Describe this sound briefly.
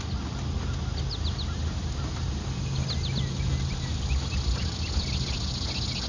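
Outdoor ambience of small birds chirping in quick runs of two or three notes, over a steady low hum.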